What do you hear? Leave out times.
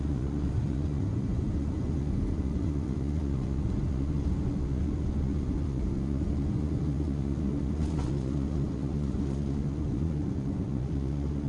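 Boeing 757-231 heard from inside the passenger cabin during its takeoff roll and lift-off: a steady, loud, deep rumble of the engines at takeoff power and the wheels on the runway.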